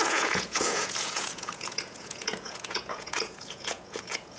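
A bite into a McDonald's bulgogi burger with its paper wrapper crinkling in the first half second, then close-miked chewing with scattered soft clicks.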